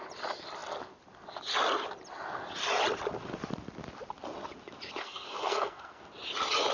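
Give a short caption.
Hand milking a cow.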